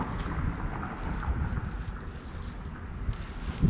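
Wind buffeting the microphone, a steady low rumble, with a few faint clicks.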